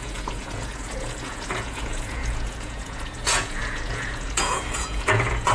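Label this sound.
spatula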